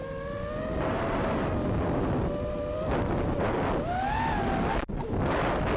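Onboard audio of a QAV-R 5-inch FPV racing quadcopter: its four RS2205-2300 brushless motors and props whine, the pitch holding steady, then rising and falling with the throttle. Heavy wind rushes over the camera microphone.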